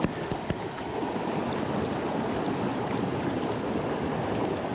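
Shallow mountain brook running over rocks: a steady rush of water. Two sharp clicks sound in the first second.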